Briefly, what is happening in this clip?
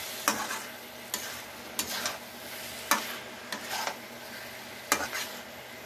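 Steel spatula stirring and scraping elephant foot yam and drumstick pieces through masala in a hot kadai: a steady frying sizzle under irregular sharp metal clicks and scrapes against the pan.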